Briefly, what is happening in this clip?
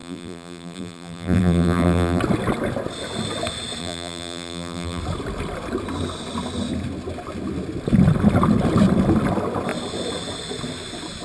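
Scuba diver breathing through a regulator underwater.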